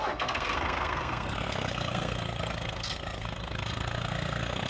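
A tractor engine running steadily with a low rumble, as the engine sound of a model mini tractor driving along pulling a loaded trailer.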